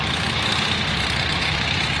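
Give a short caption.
John Deere 60 tractor's two-cylinder engine idling, mixed with other tractor engine noise.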